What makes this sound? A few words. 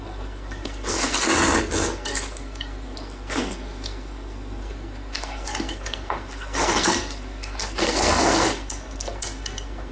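noodle slurping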